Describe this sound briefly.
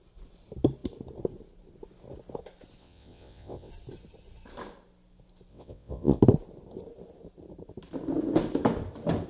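Handling noise from a handheld phone camera being carried about: scattered knocks and rubbing on the microphone.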